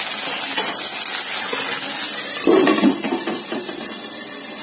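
Onion-tomato masala sizzling in oil in a metal kadhai, a steady hiss, with a brief knock a little under three seconds in, after which the sizzle is quieter.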